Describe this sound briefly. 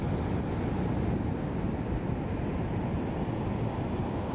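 Rushing wind-like noise with a low hum underneath.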